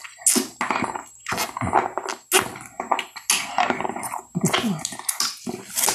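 Mouth sounds from sucking a Charms Blow Pop lollipop, close to a clip-on microphone: a quick, irregular string of wet smacks, slurps and clicks.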